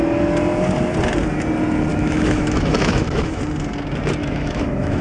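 Off-road vehicle's engine running steadily on the throttle, heard from inside the cabin, with knocks and rattles as the vehicle jolts over a rough dirt track.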